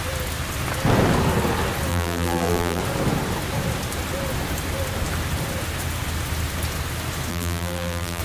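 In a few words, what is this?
thunderstorm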